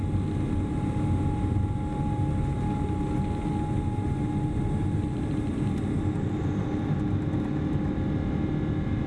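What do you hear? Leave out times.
Boeing 777-200ER turbofan engines at takeoff thrust, heard from inside the cabin: a steady, loud roar over runway rumble, with several steady whining tones, through the takeoff roll and lift-off.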